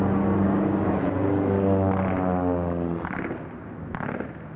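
Single-engine propeller biplane flying low overhead. Its engine note slides down in pitch as it passes, then fades away. There is a brief sharp crack about four seconds in.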